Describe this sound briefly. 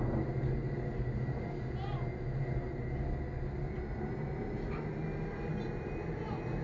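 Electric rack railcar of the Gornergratbahn running on its Abt rack line, heard from inside the cab.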